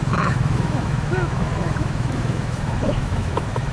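Macaques giving short, arched calls, with a stronger call about half a second in, over a steady low hum.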